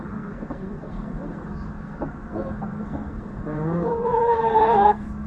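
A domestic hen calling: a few short clucks, then one long drawn-out call of about a second and a half that grows louder and stops abruptly.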